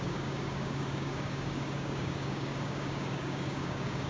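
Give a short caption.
Turbocharged Scion FR-S 2.0-litre flat-four engine idling steadily, with an even, unchanging hum.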